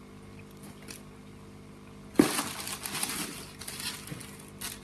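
Packaging crinkling as it is handled, starting suddenly a little before halfway and going on for about two and a half seconds.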